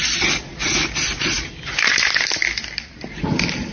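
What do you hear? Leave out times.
Aerosol spray paint can hissing in many short bursts with brief pauses between them, as a coat of paint is sprayed onto a car wing panel.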